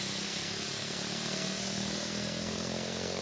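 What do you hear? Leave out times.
Steady hiss of heavy rain and traffic on a wet road.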